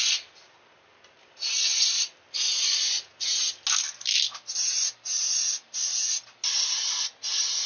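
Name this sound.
spray paint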